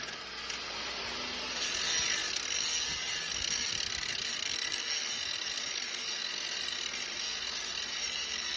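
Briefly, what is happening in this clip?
Angle grinder with a grinding disc running against steel, grinding down a hump on a baler's plunger rail, which the owner takes to be where the stuck plunger has been catching.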